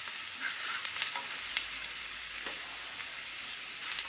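Chopped onions and spice powders sizzling in hot oil in a frying pan, stirred with a wooden spatula whose scrapes and light taps on the pan come through the sizzle every so often.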